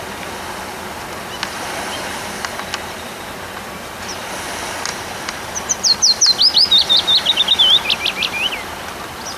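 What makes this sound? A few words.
songbird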